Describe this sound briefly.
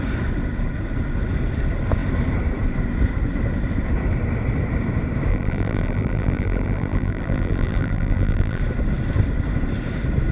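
Outboard motor running steadily at trolling speed on a bass boat.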